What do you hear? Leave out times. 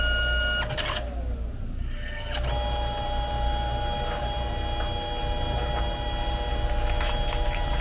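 Canon Selphy CP1300 dye-sublimation photo printer at work, its feed motor giving a steady whine over a low hum.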